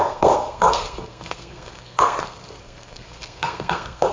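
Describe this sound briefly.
A metal utensil scraping and clinking against a stainless steel mixing bowl while thick crab cake mixture is stirred.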